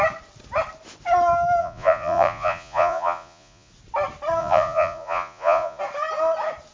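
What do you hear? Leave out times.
Beagles baying while running a rabbit's scent trail in snow: rapid short bays coming in runs, with a few brief pauses.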